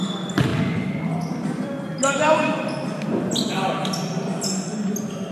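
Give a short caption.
Basketball game sounds in a large echoing gym: the ball bouncing on the hardwood floor, a few short high squeaks, and players calling out indistinctly.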